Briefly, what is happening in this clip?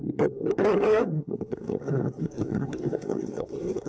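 Muffled water noise picked up by a camera held underwater during a snorkel, with frequent knocks and splashes against the housing.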